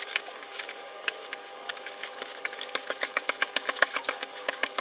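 Fabric being smoothed and re-rolled by hand on a sheet of cardboard: rustling with many small clicks and taps, getting busier toward the end, over a faint steady hum.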